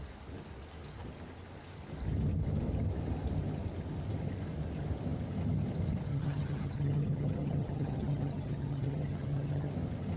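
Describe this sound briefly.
Heavy rain pouring down on a stone rooftop, a steady hiss with deep rumbling that comes and goes.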